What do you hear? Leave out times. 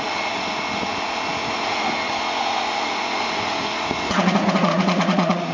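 Homemade pulse jet engine running with a steady low buzz.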